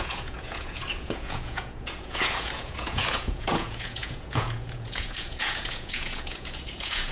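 Foil wrappers of 2014 Select football trading-card packs being torn open and crumpled by hand: a run of short crinkling rips and crackles, some sharper than others, over a faint low hum.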